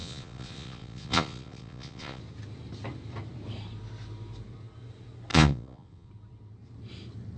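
Steady low rumble of a moving vehicle, broken by a sharp knock about one and a half seconds in and a louder, heavier bang about five and a half seconds in, like doors or fittings clanking.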